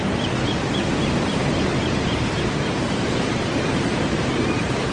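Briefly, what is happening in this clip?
Wind buffeting the microphone over the steady wash of ocean surf.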